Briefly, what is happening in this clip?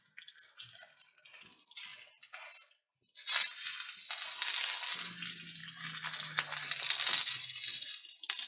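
Bell pepper pieces sizzling in hot oil in a cast-iron skillet as more are laid in. The hiss comes in several stretches with brief breaks.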